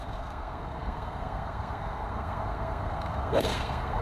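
Golf club swung from the tee and striking the ball, one short sharp hit about three and a half seconds in, over a steady rumble of wind on the microphone.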